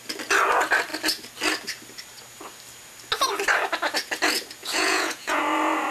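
Chihuahua vocalizing in bursts, growly barks and whining yowls, with one longer held cry about three quarters of the way through.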